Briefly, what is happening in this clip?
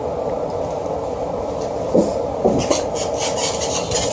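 Steady room hum with about a dozen scattered sharp taps and slaps of hands striking each other and the chest while signing in sign language.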